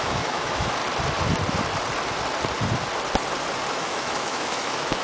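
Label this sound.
rain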